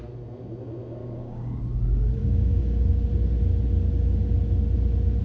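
A 3 hp dust collector started by remote: a sharp click as the contactor pulls in, then the blower motor spins up, rising in pitch over about two seconds, and settles into a loud, steady run. A second short click comes near the end.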